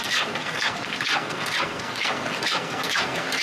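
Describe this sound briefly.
Egg martabak frying in shallow hot oil in a wide flat pan.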